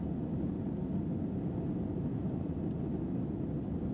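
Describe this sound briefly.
Steady cabin noise inside an Airbus A320 in the climb: the two CFM56-5B jet engines running and air rushing past the fuselage, a deep, even drone heard from a window seat over the wing.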